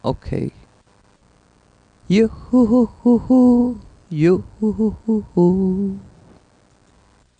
Sound effects > Human sounds and actions
Ich bin gemein -Grerman
female, voice, talk, gernan